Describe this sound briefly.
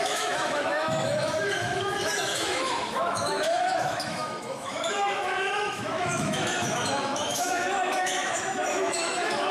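A basketball bouncing on a hardwood gym floor amid players' voices and shouts, echoing in a large gym.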